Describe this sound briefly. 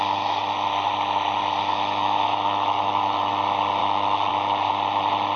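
Sanyo radio-cassette player's speaker giving out loud, even radio static with a steady low hum underneath.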